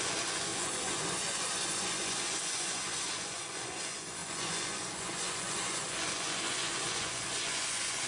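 Oxy-fuel cutting torch slicing through the steel floor of a pickup bed: a steady, loud hiss of the cutting jet.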